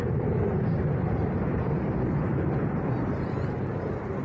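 Airplane passing overhead: a loud, even engine rumble that swells about half a second in and slowly eases off.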